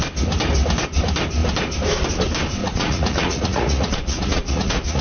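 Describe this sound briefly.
Metalworking machinery running with a loud, continuous rattling clatter of rapid, irregular knocks.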